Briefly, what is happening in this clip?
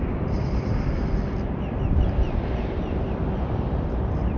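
Wind buffeting an action camera's microphone: a steady low rumble that varies in strength.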